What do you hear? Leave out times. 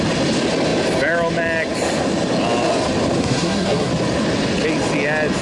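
Empty crude-oil tank cars of a BNSF freight train rolling past at close range: a steady, loud rumble of steel wheels on the rails.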